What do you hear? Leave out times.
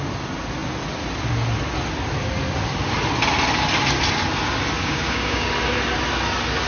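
Steady background rumble of traffic and ventilation.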